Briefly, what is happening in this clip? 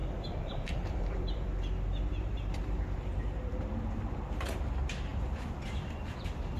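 Ambient background noise.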